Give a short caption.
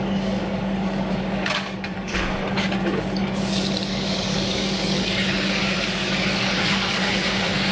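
Seasoned raw ground meat sizzling as it is tipped into hot oil in a nonstick frying pan.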